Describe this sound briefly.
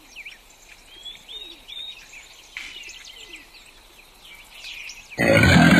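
Rock ptarmigan calling.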